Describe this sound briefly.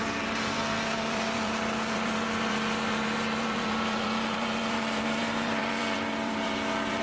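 Sky Pup ultralight in flight, its single-cylinder two-stroke engine and propeller droning steadily at cruise power.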